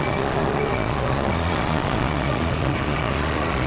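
A Hino Blue Ribbon HT bus's 9.9-litre M10U diesel engine running steadily, heard from inside the passenger cabin as a constant low hum under a broad rumble.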